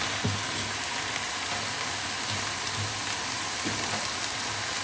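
Soft, steady sizzle of diced vegetables and baby spinach cooking in a frying pan, with a couple of faint taps of a silicone spatula in the pan.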